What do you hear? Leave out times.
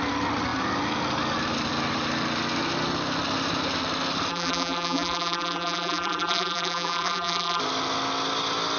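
A pro stock 4x4 pickup's engine at full throttle pulling a weight-transfer sled.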